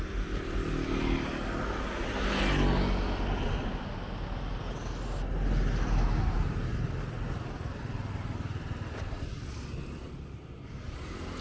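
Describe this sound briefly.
Street traffic with a steady low rumble.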